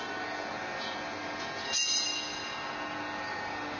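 Machinery running steadily with a low hum and a steady higher tone over a continuous noise, with a short sharp hiss about two seconds in.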